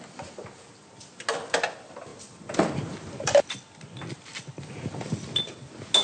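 Light clinks and knocks of a spoon against a glass and a china plate, then a hand pepper mill grinding. Near the end there are two short clinks with a brief ringing high tone.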